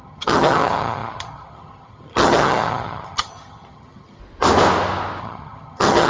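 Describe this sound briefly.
Gunshots from a 9mm AR-9 pistol fitted with a muzzle brake, inside an indoor range.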